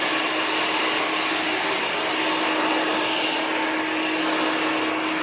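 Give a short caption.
Handheld hair dryer blowing on wet hair: a loud, even rush of air with a steady whine.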